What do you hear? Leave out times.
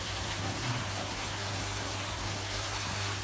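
Large multi-tier rock-style waterfall fountain running: water trickling and splashing steadily down several cascading tiers into its basins, with a steady low hum underneath.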